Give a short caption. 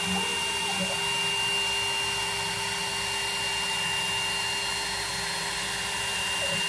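Homemade CNC router carving a wood relief with a fine engraving bit.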